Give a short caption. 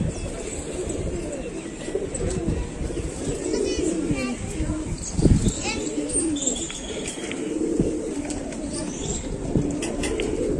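A loft full of domestic pigeons cooing: many low, overlapping coos that go on throughout.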